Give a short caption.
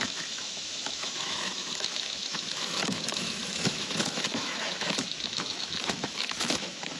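A knife slitting packing tape on a cardboard box and the flaps being pulled open: scraping, tape tearing and cardboard crackling, with sharp snaps scattered through.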